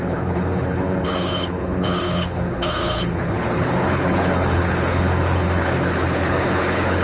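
SIAI-Marchetti SF-260's six-cylinder Lycoming piston engine and propeller running steadily in flight. Three short beeps come close together about a second in.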